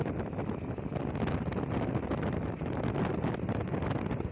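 Wind buffeting the microphone, a loud steady rumble that drowns out other sound, with a brief dropout near the end.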